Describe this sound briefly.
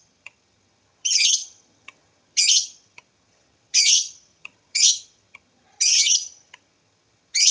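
Lovebird calling.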